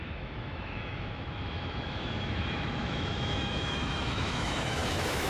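Twin-engine jet airliner taking off at full thrust: a steady jet roar with a high whine, growing louder as it lifts off and climbs past, loudest near the end.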